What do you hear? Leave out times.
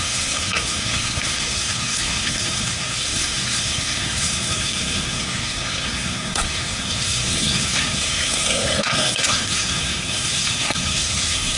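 Chicken skin frying in its own fat in a frying pan over a small wood fire: a steady sizzle.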